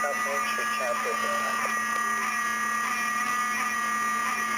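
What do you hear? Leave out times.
Apartment building fire alarm sounding without a break, a steady tone at constant level, set off by smoke from cooking left on the stove. People talk over it.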